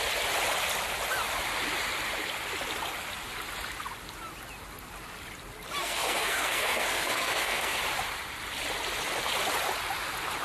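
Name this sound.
ocean waves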